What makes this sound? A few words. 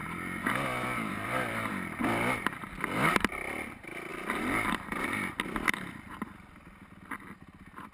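dirt bike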